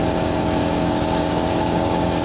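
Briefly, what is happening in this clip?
An engine idling steadily, with an even, fast firing pulse under a constant hum of several steady tones.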